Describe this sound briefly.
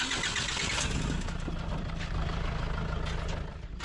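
Zamyad pickup truck's engine being started.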